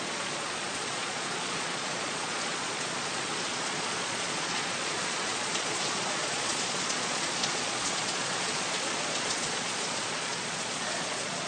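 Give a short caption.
Steady monsoon rain falling, a constant even hiss with scattered sharper ticks of single drops.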